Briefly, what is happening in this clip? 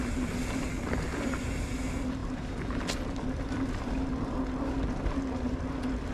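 Mountain bike being ridden along a dirt forest trail: tyre noise and the bike rattling over the ground.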